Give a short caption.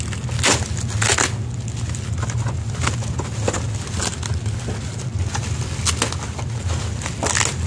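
Bubble wrap crinkling and crackling as it is handled and pulled open, with sticky tape being peeled off it. Irregular sharp crackles come and go.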